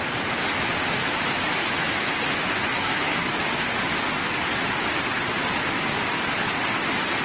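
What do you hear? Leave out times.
Muddy floodwater rushing in a fast torrent, a steady dense rush of water.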